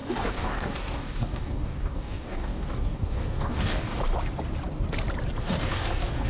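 Wind buffeting the microphone with a steady low rumble, while water laps and splashes against a kayak's hull in short irregular bursts.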